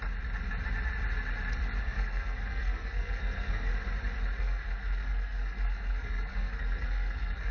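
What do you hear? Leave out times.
Suzuki GSX-R sport bike's inline-four engine rolling off.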